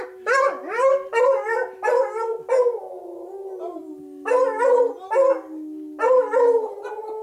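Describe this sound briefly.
Beagles baying.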